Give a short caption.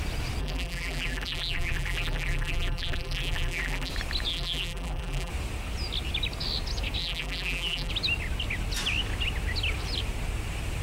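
Small birds chirping in short, scattered calls over a low steady background rumble.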